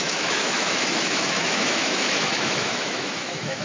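Shallow surf washing in around a stranded shark: a rush of foaming water that swells to a peak about two seconds in and then ebbs away.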